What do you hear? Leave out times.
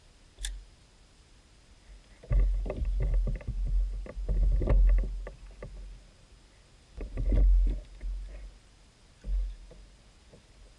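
Knocks, thuds and rattles from a fishing rod and reel being handled against a plastic kayak's rod holders and hull.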